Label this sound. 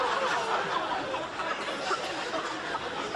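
audience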